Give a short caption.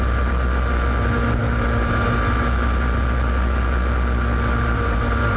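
Laydown enduro racing kart's engine heard on board, running flat out at a steady high speed, its pitch holding constant with no lifts or shifts, over a heavy low rumble.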